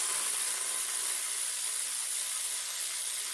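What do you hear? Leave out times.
A power tool spins a socket on a long extension to run off a motor mount nut.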